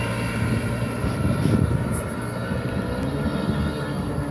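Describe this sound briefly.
Motorboat engine running steadily at speed.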